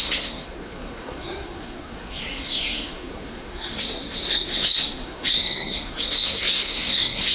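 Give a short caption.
Small birds chirping and twittering.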